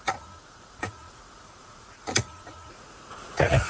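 Three faint, short clicks about a second apart, then a louder short low thump near the end, over a quiet room.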